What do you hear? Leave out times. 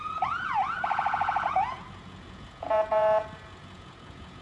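Ambulance siren sounded in short bursts.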